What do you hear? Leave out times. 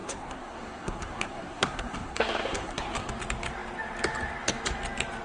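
Typing on a computer keyboard: a run of irregular keystroke clicks, some taps louder than others.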